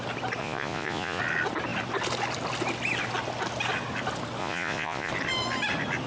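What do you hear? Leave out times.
Pond ambience of geese honking and ducks quacking: many overlapping calls throughout, over a steady low hum.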